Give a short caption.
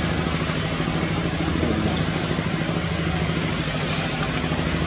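An engine running steadily at one constant speed, a low even hum.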